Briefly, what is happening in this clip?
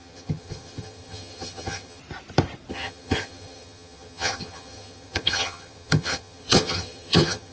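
Slime pressed and poked with fingertips against a tabletop, giving irregular crunchy clicks and pops.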